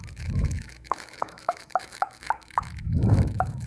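A quick, evenly spaced run of short pitched pops, like water drops, about four a second. Twice, low rushing swells rise under them as a hand sweeps close to the microphone.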